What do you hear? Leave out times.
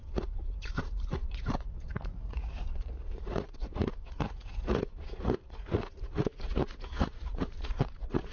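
Crushed ice being bitten and chewed, a quick run of crisp crunches that goes on without a break.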